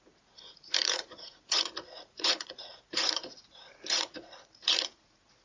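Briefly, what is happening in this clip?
Worm-drive hose clamp being tightened around a broom's bristles with a hand driver.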